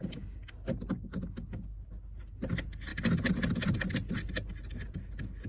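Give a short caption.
Small nuts threaded by hand onto the accelerator pedal's mounting studs: scattered light metallic clicks and clinks with some handling and rustling.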